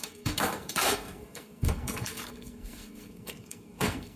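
Plastic water bottle being flipped, knocking onto hard kitchen surfaces about five times, with the loudest knocks about a second in and near the end.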